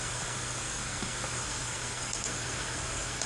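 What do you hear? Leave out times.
Computer mouse clicking.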